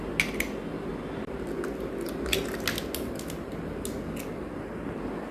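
Hen's eggs being cracked by hand into a plastic bowl: several short, sharp clicks of shell cracking and being pulled apart, with faint wet squishes as the contents drop in.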